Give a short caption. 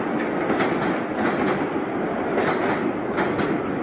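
A British Rail Class 485/486 electric train (ex-London tube stock) running along the track with a steady rumble.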